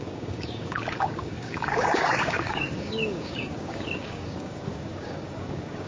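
Water splashing briefly about one and a half seconds in, preceded by a couple of light knocks.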